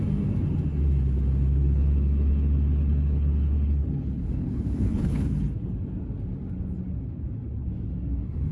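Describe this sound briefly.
Scania Irizar Intercentury bus running through town, heard from inside the passenger cabin: a steady low engine and drivetrain drone that eases off and builds again with speed. A few brief hisses cut in now and then.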